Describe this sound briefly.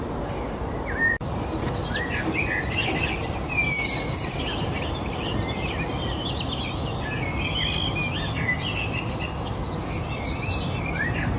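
Songbirds chirping and whistling.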